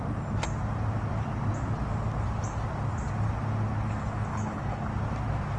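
Outdoor ambience: a steady low hum, with small birds giving short high chirps over and over. Two sharp clicks come in the first second.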